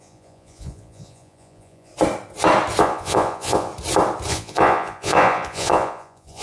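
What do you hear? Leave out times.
Kitchen knife slicing a red onion on a cutting board: a few faint strokes.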